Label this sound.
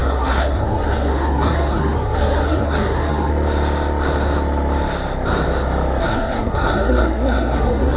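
motorcycle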